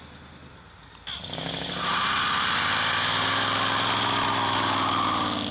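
A car's engine revs up hard about a second in, and its rear tyres spin and screech through a burnout. The tyre noise is loudest for about three seconds, then eases off as the engine carries on.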